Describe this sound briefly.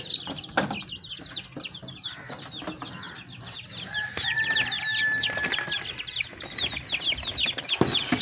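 A group of young chicks peeping continuously, many rapid, short, high falling calls, with wings flapping as they are handled and put into a cage.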